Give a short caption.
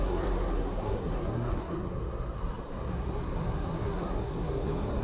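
Suzuki Satria F150 Fi's single-cylinder four-stroke engine running under way, its note rising slowly and dipping briefly a few times as the throttle changes, with wind rushing on the microphone.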